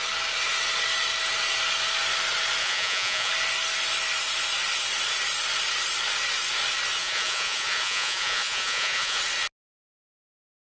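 Angle grinder with an abrasive disc running and grinding the surface of a cattle horn: a steady motor whine under an even grinding hiss. It cuts off suddenly near the end.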